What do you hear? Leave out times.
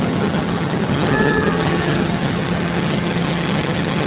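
The river ferry's engine runs with a steady low drone.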